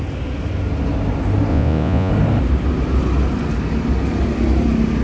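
Road traffic: motor scooters' small engines running as they ride up the street, over a steady low traffic rumble.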